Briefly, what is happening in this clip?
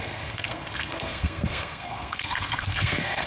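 Hands sloshing and rubbing vegetables in a steel basin of water.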